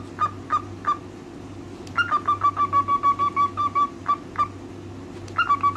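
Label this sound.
cockatiel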